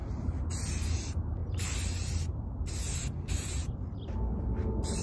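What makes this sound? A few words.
spray can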